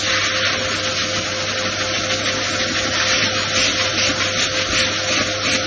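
High-velocity pet dryer blowing air through its hose to blast water out of a wet dog's coat: a steady rushing hiss over a constant motor hum.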